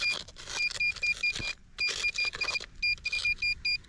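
Handheld metal-detecting pinpointer beeping in quick runs of short, high-pitched pulses, about five a second, as it is swept over metal in the soil. Rustling and scraping of digging runs underneath.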